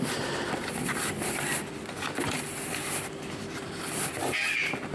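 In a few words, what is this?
toner cartridge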